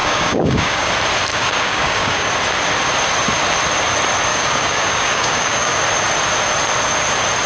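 Steady, even outdoor background hiss with a faint high-pitched whine running under it. A brief voice-like sound comes about half a second in.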